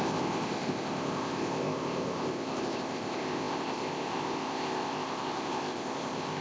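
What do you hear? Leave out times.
1999 Mack CH613 tractor's diesel engine idling steadily.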